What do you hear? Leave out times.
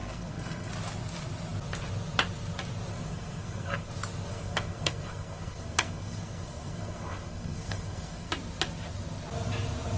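A motor-driven machine running with a steady hum, with frequent sharp clicks and knocks over it.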